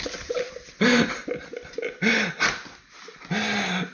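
A man chuckling and laughing under his breath in three short bouts, without words.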